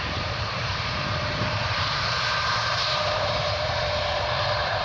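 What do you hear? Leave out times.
Airliner's jet engines running at high power as the aircraft moves along the runway.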